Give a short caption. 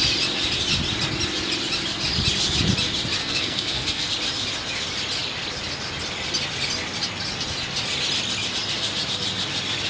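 Roseate spoonbill chicks begging for food in the nest: a continuous high-pitched squealing chatter that swells and fades in loudness.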